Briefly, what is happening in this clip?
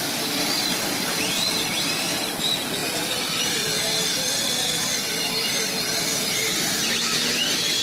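Radio-controlled cars running on a track, their motors giving high whines that rise and fall.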